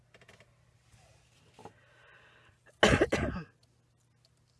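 A person gives one short, loud cough about three seconds in, with a few faint light taps before it over a low steady hum.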